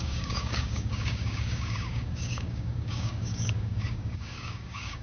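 Small-scale RC rock crawlers working at a rock face: scattered clicks and scrapes of tires and chassis on the rock over a steady low hum.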